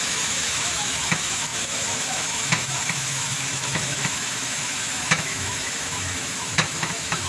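Chopped bottle gourd sizzling in hot oil in a frying pan as it is tipped in from a plate: a steady frying hiss, broken by several sharp clicks.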